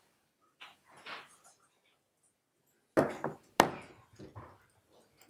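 Indistinct chatter of people in a room picked up by a courtroom microphone, with a loud thump and a sharp knock close together a little past the middle.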